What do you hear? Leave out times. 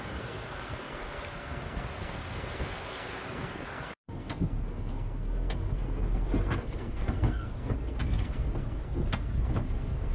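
Lorry engine running with road noise, heard from inside the cab while driving slowly over a rough, muddy road.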